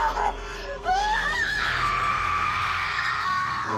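A woman screaming in pain. Broken, wavering cries in the first second give way to a rising shriek about a second in, then one long high scream held to the end.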